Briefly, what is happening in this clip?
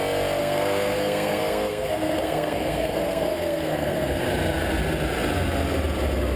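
Supercharged 4.6-litre V8 of a 2005 Roush Mustang with a Whipple twin-screw supercharger, making a loud chassis-dyno pull.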